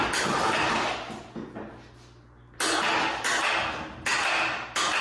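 Clattering knocks from an aluminum frame with tires fitted being swung over by hand. One burst at the start, then after a pause four sharp knocks in quick succession, each echoing.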